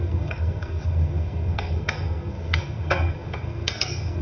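Metal spoon stirring flour in a ceramic bowl, knocking against the bowl in a series of irregular light clicks, over a steady low hum.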